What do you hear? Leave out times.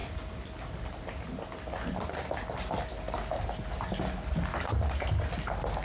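Month-old Hungarian Vizsla puppies moving about and playing, with irregular small taps and clicks of paws and claws.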